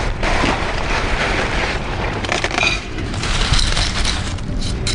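Volcanic rock gravel poured from a plastic bag into a flowerpot: a rattling trickle of small stones, with the bag rustling, and a few sharper clicks near the end.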